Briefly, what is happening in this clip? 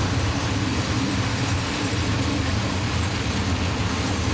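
A train of Eaos open freight wagons rolling steadily past: a continuous rumble and rattle of wheels on the rails.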